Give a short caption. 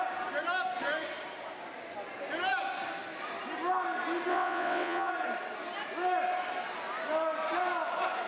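High-pitched voices shouting short, repeated calls in a gym, not clear enough to make out as words.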